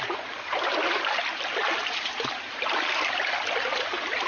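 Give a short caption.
Shallow rocky stream running, with irregular splashing of feet wading through the water.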